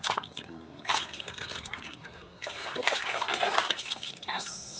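Water splashing as a large wels catfish is let go from a landing net at the bank and thrashes off into the lake. A few short splashes come first, then a longer burst of splashing from about two and a half seconds in.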